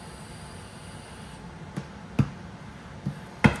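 Two light knocks of objects handled on a wooden tabletop, the second sharper and louder just before the end, over quiet room tone.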